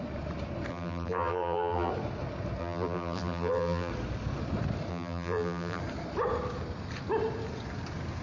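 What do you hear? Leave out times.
A dog barking.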